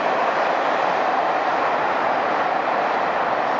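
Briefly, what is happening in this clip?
New York City subway train running through an underground station at speed: a steady rail rumble with wheel clatter.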